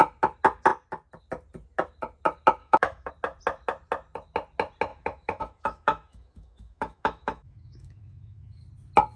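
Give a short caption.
Large kitchen knife mincing raw beef on a wooden cutting board.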